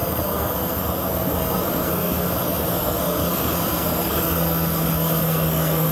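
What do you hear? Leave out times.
Jet engines of a taxiing Boeing 737 airliner running at low power.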